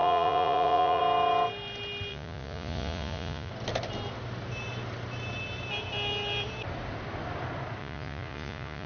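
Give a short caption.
Convoy of tractors and lorries passing with their diesel engines running, a low continuous rumble.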